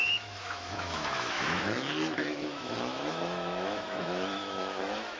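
Mitsubishi Lancer Evolution rally car's turbocharged four-cylinder engine revving up and down over and over while the car spins donuts, tyres squealing.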